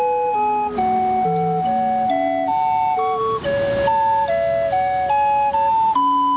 an unauthorized organ grinder played at the edge of the christmas market (pcm recorder olympus ls5)